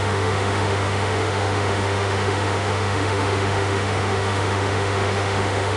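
Steady low hum with an even hiss underneath, unchanging throughout, with no beeps or clicks.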